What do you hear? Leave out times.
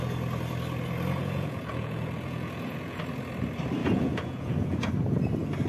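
JCB 3DX backhoe loader's diesel engine running, its pitch stepping up and down several times as it is revved under work, with a few sharp metal knocks from the machine.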